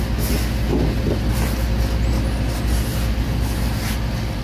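Paper towel rubbing over a painted axe head in soft wiping strokes, with a couple of faint knocks about a second in, over a low steady hum.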